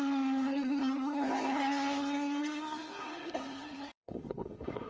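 Rally car's engine passing close at high revs. Its pitch drops as it goes by, then holds steady as it pulls away and fades. About four seconds in, the sound cuts out briefly and gives way to a noisy, rustling background.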